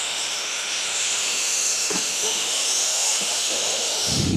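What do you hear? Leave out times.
Steady high hiss with a few faint ticks.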